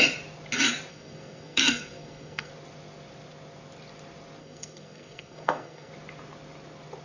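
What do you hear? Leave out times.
Steel knife and fork clinking and scraping against a stoneware bowl as food is cut.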